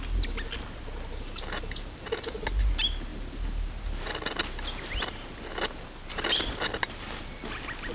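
Several birds calling faintly with short chirps and whistles, over a low rumble, with a few sharp clicks.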